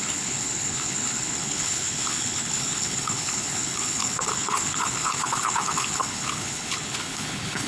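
Chopsticks scraping and tapping against a small stainless steel pot as curry is emptied into a stainless steel bowl: a run of quick light clicks in the middle and a few more near the end, over a faint steady high hiss.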